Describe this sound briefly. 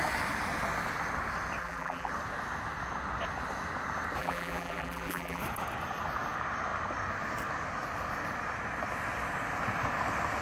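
Vehicles passing on the road: engine and tyre noise.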